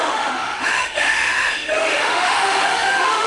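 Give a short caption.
A large congregation of worshippers calling out loudly all at once, many voices overlapping and gliding up and down, with a couple of brief dips.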